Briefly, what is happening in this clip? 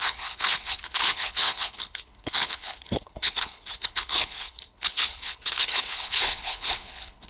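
Lemon rind rubbed against a fine metal grater.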